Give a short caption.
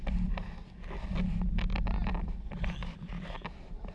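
Sea-Doo personal watercraft running under way at speed, a steady engine drone with repeated splashes and knocks as the hull hits the chop.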